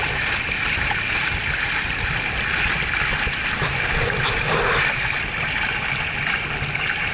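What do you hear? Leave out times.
Water rushing and gurgling along the hulls of a Hobie Tandem Island sailing trimaran kayak under sail, a steady wash heard through a GoPro's waterproof housing.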